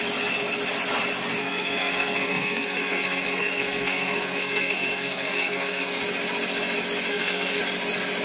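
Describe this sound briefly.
TJ1530 CNC wood-turning lathe cutting a wooden spindle: a steady machine run with several high, steady whining tones over the hiss of the cutter shaving the spinning wood.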